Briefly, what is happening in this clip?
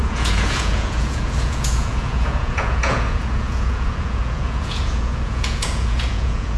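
Cooling fan-and-shroud assembly of a 2013 Chevrolet Equinox knocking, scraping and clicking irregularly against surrounding parts as it is pushed up and rotated into the engine bay from underneath, over a steady low hum.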